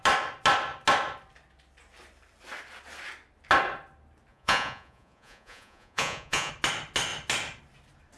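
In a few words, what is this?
hammer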